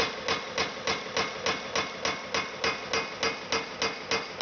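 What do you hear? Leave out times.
Hydraulic breaker on a CAT 330F excavator hammering concrete.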